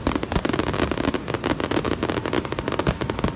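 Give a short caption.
Aerial fireworks shells bursting.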